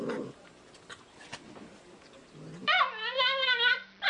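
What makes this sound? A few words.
dog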